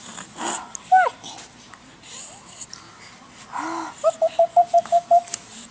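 Young baby vocalizing: a short falling squeal about a second in, a breathy sound near four seconds, then a quick run of about seven short, even-pitched 'ah' sounds.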